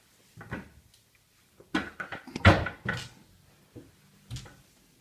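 A few short knocks and a quick burst of clattering about one and a half seconds in, as household objects are handled.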